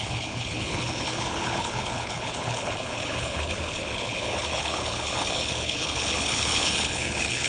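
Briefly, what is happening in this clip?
N gauge model trains running on the layout's track: the whir of the small electric motors and the fine clicking of wheels over rail joints, swelling and fading as the trains pass.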